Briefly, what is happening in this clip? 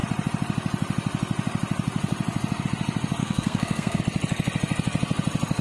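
Honda GP200 engine, a 196 cc single-cylinder four-stroke OHV petrol engine, running steadily.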